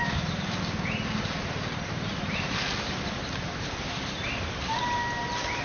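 Outdoor ambience with animal calls: short rising chirps about every second and a half, and one long, steady whistle-like call about five seconds in.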